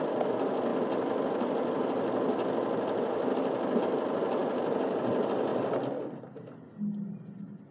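Yamata FY-930 portable electric sewing machine running steadily as it stitches through fabric, then stopping near the end.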